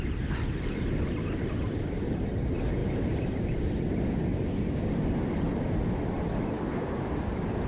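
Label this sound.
surf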